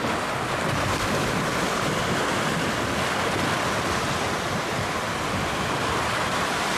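Sea surf washing onto a sandy beach, a steady rush of breaking waves that swells a little about half a second in, with some wind on the microphone.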